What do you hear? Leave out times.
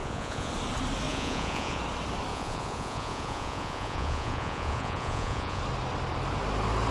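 Steady road noise of a car driving on an expressway.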